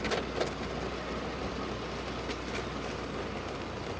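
Steady low engine hum and road noise from a vehicle travelling along a rough concrete road, with two brief faint clicks in the first second.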